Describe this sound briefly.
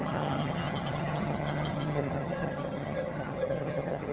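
Busy city street: minibus and car engines running at low speed, with a steady hum under the voices of people talking.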